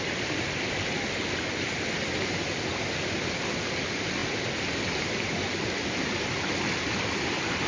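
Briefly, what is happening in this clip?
River water rushing steadily, an unbroken hiss of flowing water that grows a little louder over the stretch.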